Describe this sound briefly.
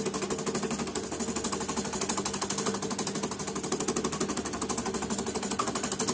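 JACK JK-T1906 pattern tacker's motors driving the clamp frame through a trace of a newly programmed pattern without stitching.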